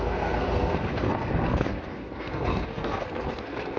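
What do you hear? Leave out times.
Eurocopter EC135 air-ambulance helicopter taking off close by.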